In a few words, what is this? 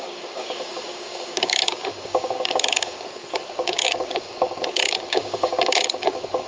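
ratchet wrench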